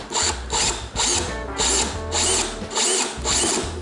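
Cordless drill boring a pilot hole through a motorcycle saddlebag wall, run in short pulses of the trigger, about two bursts a second, each with a high whine.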